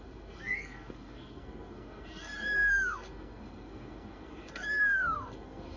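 Kitten meowing three times: thin, high-pitched mews that rise and then fall in pitch. The first is short, and the next two are longer and come about two seconds apart.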